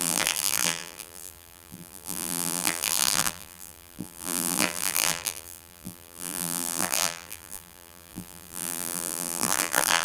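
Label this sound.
kinetic sand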